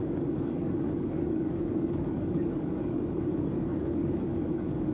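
Steady cabin noise of a Boeing 737-800 in flight, heard from a window seat by the wing: the CFM56-7B engines and the airflow make an even rushing roar with a strong low hum.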